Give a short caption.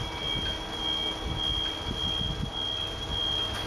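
Big bag loader machinery running: a steady high-pitched tone over a continuous low mechanical rumble.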